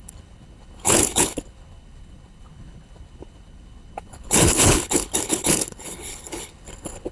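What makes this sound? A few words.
fabric rustling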